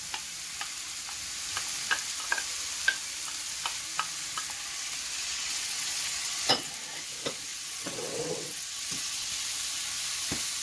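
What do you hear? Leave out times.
Diced onions and peppers frying in olive oil in a non-stick wok.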